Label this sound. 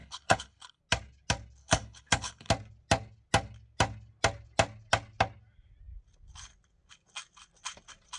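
strikes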